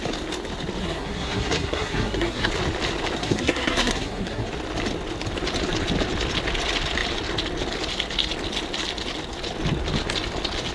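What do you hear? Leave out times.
Oggi Velloce gravel bike rolling over stone paving, a continuous rough rattle of tyres and frame with many small knocks and a low rumble.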